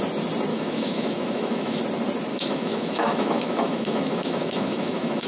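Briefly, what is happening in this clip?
Sanrenmu 9011 folding knife with G10 handle scales being worked open and shut by hand: about a dozen sharp clicks as the blade snaps open and closed and locks.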